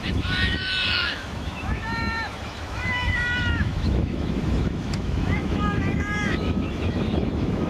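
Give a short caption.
Players shouting and calling out across an open field.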